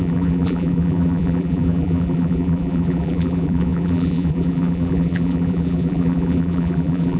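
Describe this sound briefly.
Cabin noise of an Airbus A350-900 taxiing: a steady low rumble from its Rolls-Royce Trent XWB engines at taxi power, with a faint steady hum. A few light clicks or knocks come and go.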